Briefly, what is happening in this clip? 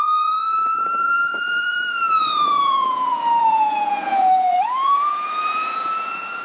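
Fire engine siren wailing on a 2020 Spartan MetroStar pumper.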